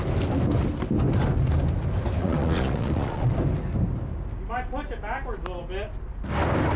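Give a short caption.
Firewood logs sliding and tumbling off the raised bed of a dump trailer onto a woodpile, in several loud rushes of clattering wood. A few short wavering calls sound in between.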